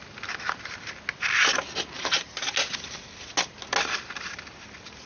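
Sheets of origami paper being handled, unfolded and folded back: scattered short rustles and crinkles of paper, the loudest about two and a half seconds in.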